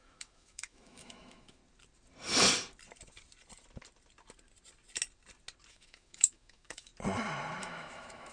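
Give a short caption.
Scattered clicks, taps and rustles of small plastic model parts, fine wire and metal tweezers being handled on a workbench.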